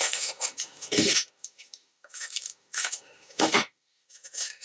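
Adhesive construction tape being handled by fingers: a run of short crackly, scratchy rustles as it is pressed, peeled and pulled, the loudest about a second in and again past three and a half seconds.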